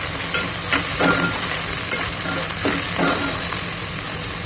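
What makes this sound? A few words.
stirring food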